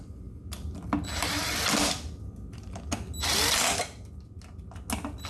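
Cordless drill driving bolts into the scooter's aluminium hub-motor cover in two short bursts, about two seconds apart, with a few faint clicks between.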